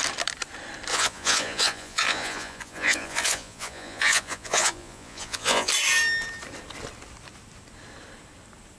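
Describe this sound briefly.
A small boat being paddled across a pond through the reeds: irregular splashes of the paddle and short knocks and clatters against the hull, coming in clusters with quieter spells between.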